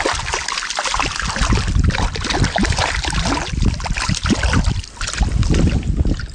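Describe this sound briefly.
Water splashing and sloshing at the shoreline as a hooked brown trout is drawn in and grabbed by hand, with irregular splashes.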